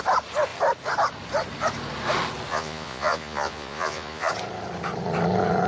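Dogs barking repeatedly in short, sharp barks, about a dozen over four and a half seconds, before a steady pitched sound swells in near the end.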